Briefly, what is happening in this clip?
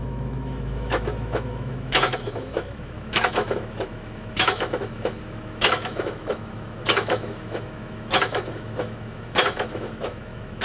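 Automatic drop hammer on a Geoprobe 8040DT direct-push rig striking the drive head, driving a split-spoon sampler out of 3.25 in. casing.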